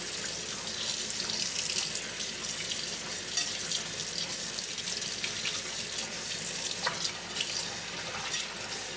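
Kitchen tap running a thin stream into a glass bowl in a stainless steel sink, with small splashes as wet wool yarn is squeezed and swished by hand in the water. This is the rinse of freshly dyed yarn, done to check that the water runs clear.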